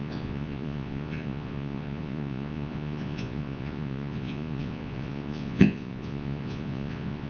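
Metal fork clinking and scraping on a ceramic plate while twirling spaghetti, with small scattered ticks and one sharp, loud clink about five and a half seconds in. Under it runs the steady low hum of an electric box fan.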